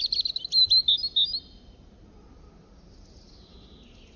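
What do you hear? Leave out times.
A small bird singing.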